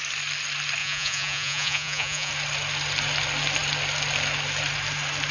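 Chopped onions sizzling and crackling in hot oil with cumin seeds in a steel kadai, a steady frying hiss with light crackles, over a steady low hum.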